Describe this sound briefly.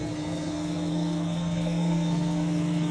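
Paint sprayer running with a steady motor hum.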